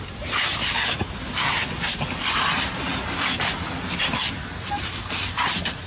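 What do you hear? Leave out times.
Sprinkler water jet hissing and splashing while dogs bite and snap at the spray, heard as a run of irregular short splashy bursts over a steady hiss.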